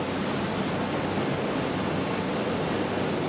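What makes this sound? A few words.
noise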